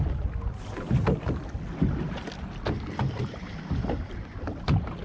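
Small waves slapping irregularly against a boat's hull over a low rumble, with wind buffeting the microphone.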